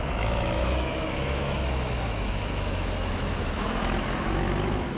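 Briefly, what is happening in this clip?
Tractor engines running with a steady low rumble while horns toot.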